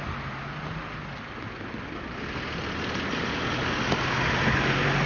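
Mitsubishi L200 pickup truck approaching and driving past close by, its engine hum rising and then growing louder along with tyre noise. Near the end come a couple of sharp knocks as its wheels roll over the level-crossing rails.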